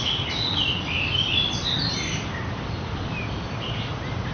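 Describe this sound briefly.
Wild birds singing in a forest.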